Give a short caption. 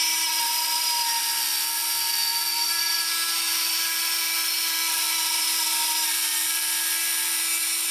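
A rotary tool's abrasive cut-off wheel runs with a steady high whine as it cuts through a thin metal pin.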